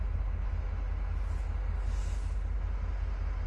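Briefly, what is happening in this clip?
Diesel locomotive idling with a steady low rumble.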